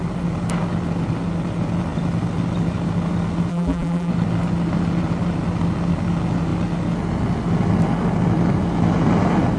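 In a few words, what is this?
background hum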